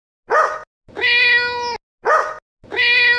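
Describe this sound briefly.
Timer alarm of recorded pet sounds signalling time is up: a short sharp dog yelp alternating with a longer cat meow, the pair repeated over and over in a loop.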